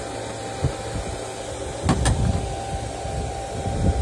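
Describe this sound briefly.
Steady whir of the cooling fans on the station's radio amplifier and power-supply units.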